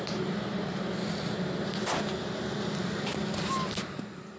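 Wood stove burning in a secondary wood-gas burn: a steady rushing noise with three sharp cracks, about one and a half, three and three and a half seconds in, the first the loudest; the steady noise falls away near the end.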